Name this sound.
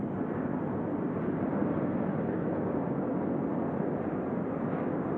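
jet aircraft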